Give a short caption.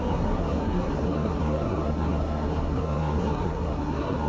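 Piston engine and propeller of a single-engine light plane running steadily in flight, heard from inside the cabin.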